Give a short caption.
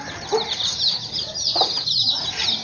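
A brood of young chicks peeps in a continuous high chorus.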